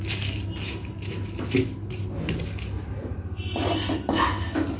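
Sticky sugar-syrup mixture of roasted makhana, coconut and dry fruits being scraped out onto a steel plate: soft scrapes and squishes, a sharp clink a little under two seconds in, and denser scraping around four seconds in, over a steady low hum.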